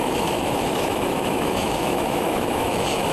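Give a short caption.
Freight train wagons rolling steadily past on steel wheels and rails, a continuous loud running noise with no breaks.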